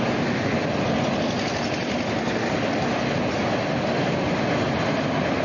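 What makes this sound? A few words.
train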